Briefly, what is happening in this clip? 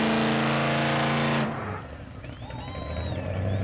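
Chevy pickup truck engines held at high revs under heavy load, pulling against each other in a tug of war.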